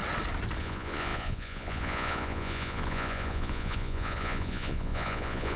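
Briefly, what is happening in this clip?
Wind rushing over the microphone of a mountain bike rider's camera as the bike rolls down a dirt trail.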